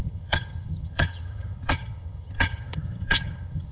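Wooden baton hammering the spine of a Cold Steel Bowie knife to split a frozen stick on a stump. The sharp knocks come steadily, about three every two seconds, each with a brief ring.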